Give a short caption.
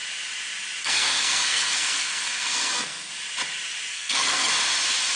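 Air carbon arc gouging on a steel turbine runner: the arc and its compressed-air jet hiss and crackle, blowing excess metal out of a weld joint.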